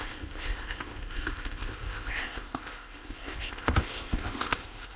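2015 Santa Cruz Nomad mountain bike descending a rough dirt trail: a constant low rumble of tyres and mount vibration, with frequent sharp clicks and knocks as it rattles over roots and rocks.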